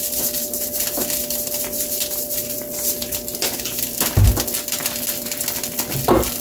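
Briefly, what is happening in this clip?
Chicken-and-dumpling broth bubbling in a cast iron Dutch oven.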